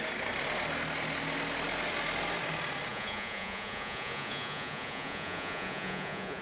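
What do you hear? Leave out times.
Yale forklift truck's engine running steadily as the loaded forklift drives away.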